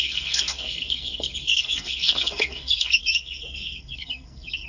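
A flock of young chicks peeping without pause: a dense chorus of many short, high, falling peeps overlapping one another.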